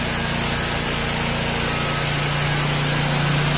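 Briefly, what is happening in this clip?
Gener HK764 764 cc V-twin petrol engine running steadily, driving a ride-on power trowel as it works across a concrete floor, with small swells in engine level.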